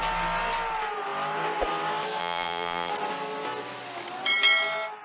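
Porsche 911 GT3 (997.2) flat-six engine running at fairly steady revs, its pitch drifting gently, then fading out near the end.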